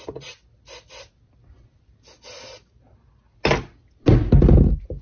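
Several short hissing bursts of silicone spray from an aerosol can, lubricating a fuel-injection transfer tube's O-rings, then a sharp knock and a louder clunk and clatter of handling near the end.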